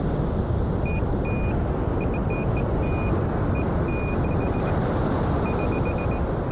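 Metal detector target tone: intermittent high beeps, some short and in quick runs, some held for a fraction of a second, signalling buried metal that turns out to be a bottle cap. Under them runs a steady low rush of noise.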